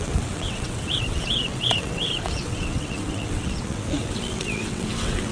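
A bird calling a quick series of about eight short chirps that fade away, then one more call a couple of seconds later, over a steady low rumble.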